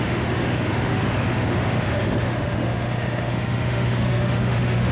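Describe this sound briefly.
The 1937 Dodge fire truck's original flathead six-cylinder engine idling steadily and evenly. It is running smoothly, in good health, "like a Swiss watch."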